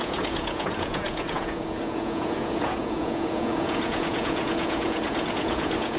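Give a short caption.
Mobile filter press machinery running while the press is opened and emptied: a steady motor hum with a fast, even mechanical clatter.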